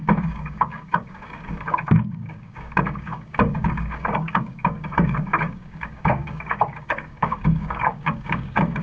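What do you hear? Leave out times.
Water rushing and splashing along the hull of a one-man outrigger canoe (OC1) being paddled, picked up by a camera fixed on the hull, in an uneven, choppy wash.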